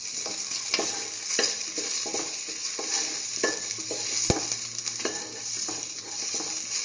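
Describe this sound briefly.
Oil sizzling in a pan as chopped onion, shallots and tomato are sautéed, with a stirring utensil scraping and clicking against the pan at irregular intervals.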